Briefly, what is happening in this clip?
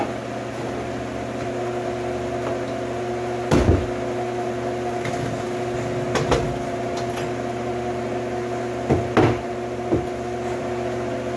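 Car door trim panel being fitted onto the door.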